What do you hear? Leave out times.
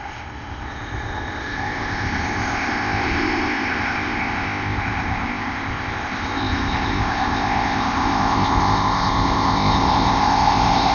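Diesel multiple unit train running along the platform.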